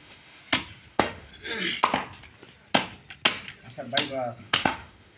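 Butcher's cleaver chopping beef on a wooden stump chopping block: about five sharp strikes at uneven spacing, with voices in the background.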